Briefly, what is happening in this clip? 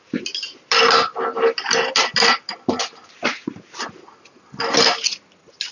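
Handling noise from wooden weaving sticks and wool: irregular clicks and knocks as the sticks tap together and against the table, with brief rustles of the yarn and hands brushing over it.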